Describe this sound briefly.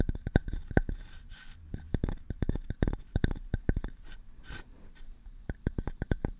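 Close-miked ASMR scratching and rustling against the ears of a binaural microphone.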